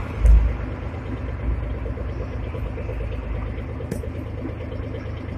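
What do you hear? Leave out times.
Hong Kong double-decker electric tram running, its wheels and running gear rumbling on the rails.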